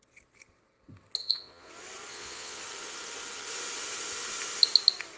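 A cooling fan, switched on by the wireless remote's relay, spins up to a steady rush of air after a click. Three short high beeps with clicks come near the end, and the fan is switched off and starts to wind down.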